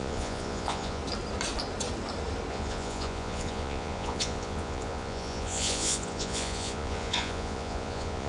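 Close-up eating sounds: chewing a mouthful of bibimbap, with a few soft clicks of a wooden spoon and chopsticks against the bowl and a brief rustling scoop about five and a half seconds in.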